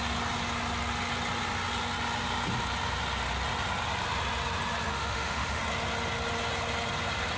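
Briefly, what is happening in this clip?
Heavy diesel earthmoving machinery running steadily.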